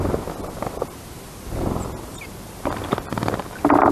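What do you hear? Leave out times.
Great tits bathing in a shallow bird bath, splashing water with their wings and bodies in short bursts.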